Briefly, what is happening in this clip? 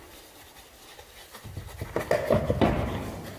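A small detailing brush scrubbing a soapy painted door jamb and sill in short, irregular bouts of scratchy rubbing, with occasional sharp clicks.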